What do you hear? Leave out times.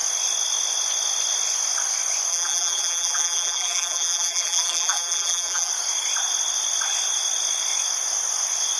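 A dense chorus of crickets trilling steadily: several unbroken high-pitched layers sound together, with faint short chirps scattered here and there beneath them.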